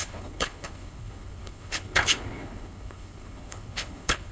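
Pages of a paperback manga volume being turned by hand: a few faint paper rustles and flicks, the loudest about two seconds in.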